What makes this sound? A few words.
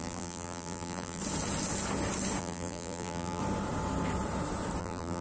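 hose spray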